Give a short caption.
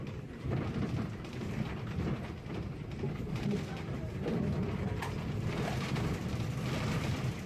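Inside a Solaris Urbino 8.9LE city bus: the engine runs steadily with a faint, slowly falling whine.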